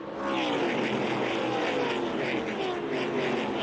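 A pack of ARCA V8 stock cars passing at full throttle on the start of the race, many engine notes overlapping and falling in pitch as the cars go by. The sound swells about half a second in and stays loud.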